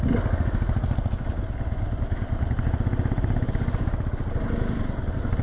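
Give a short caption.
Single-cylinder adventure motorcycle engine running while riding along, with a steady low rumble of fast, even firing pulses.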